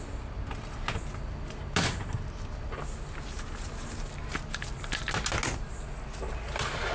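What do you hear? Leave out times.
Sharp clicks and knocks from working on a laptop's hinge assembly.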